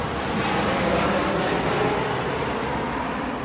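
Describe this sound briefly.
A passing engine.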